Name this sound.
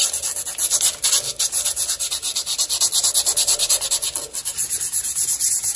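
file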